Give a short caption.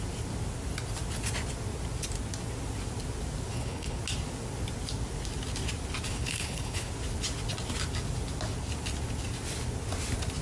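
Origami paper being folded and creased by fingers: faint, scattered crinkles and scratchy ticks.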